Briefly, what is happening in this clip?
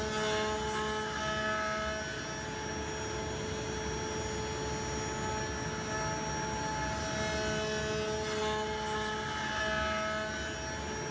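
ShopBot CNC router spindle cutting a wooden cutting board with a 2-inch insert carbide bit: a steady machine whine over cutting noise.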